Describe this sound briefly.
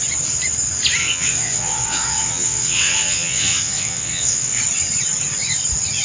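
Steady high-pitched insect drone.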